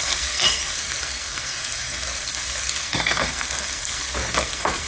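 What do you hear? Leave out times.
Fish fillets sizzling in hot oil in a nonstick frying pan, with a metal slotted spatula scraping and clicking against the pan as pieces are turned and lifted out.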